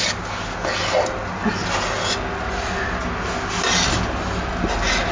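A spoon scraping thick spätzle dough out of a stainless steel saucepan into a spätzle slicer's hopper, in short scrapes, with one sharp metal clack about three and a half seconds in. A low steady hum runs underneath.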